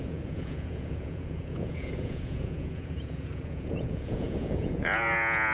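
Steady low rumble of a sport-fishing boat's engine with wind on the microphone. About five seconds in, a man breaks into a loud laugh.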